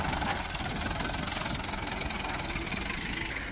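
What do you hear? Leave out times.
Farm tractor's diesel engine running steadily, pulling a seed drill through tilled soil.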